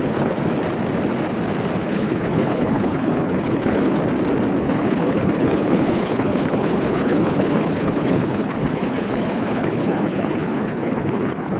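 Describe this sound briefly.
Bajaj Pulsar NS125's single-cylinder engine accelerating hard from a standing start.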